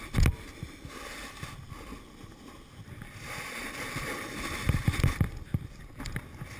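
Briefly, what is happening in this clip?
Snowboard sliding and carving down firm spring snow, the edge scraping and hissing on the snow in swells with each turn, with a few sharp knocks from bumps in the run.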